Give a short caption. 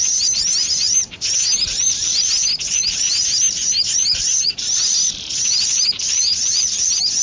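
Bird-lure recording of common iora rattling calls mixed with sunbird chirps, looped.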